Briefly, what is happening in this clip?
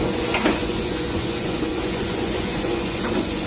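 Steady machine hum from a press brake, with a couple of faint metal clicks from the upper punch tooling being handled in its clamp.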